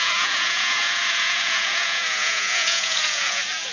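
A red-hot branding iron sizzles against a man's skin in a loud, steady hiss, with his long, strained cry underneath. Both fade out near the end.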